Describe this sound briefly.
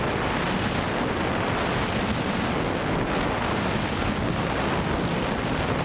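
Armattan FPV quadcopter in forward flight, its T-Motor brushless motors and propellers heard from the onboard camera as a steady rushing noise mixed with wind over the microphone.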